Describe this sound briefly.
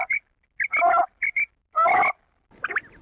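Common quail calling: short, sharp notes repeated in quick groups, some as the three-note 'wet-my-lips' phrase, with a few longer, lower, rougher notes among them.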